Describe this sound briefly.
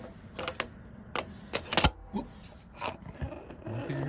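Scattered metallic clicks and knocks as a steel bar and tools are handled against the pistons and crankcase of a Continental IO-470 engine.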